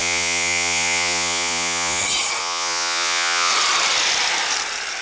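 Angle grinder with a cutting disc cutting through the corroded exposed threads of rear suspension bracket bolts, a loud steady grinding whine whose pitch dips a little over halfway through.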